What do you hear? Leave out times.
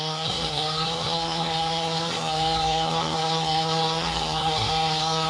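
Chainsaw running at full speed as it cuts through the wood of a felled tree. Its motor drops in speed and winds back up several times as the throttle is let off and squeezed again.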